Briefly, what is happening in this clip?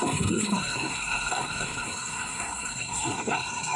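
John Deere 5310 diesel tractor running steadily while it powers a tractor-mounted backhoe digging in sand, with a steady hydraulic whine. Sharp clanks and knocks from the boom and bucket come several times as the arm moves and the bucket digs.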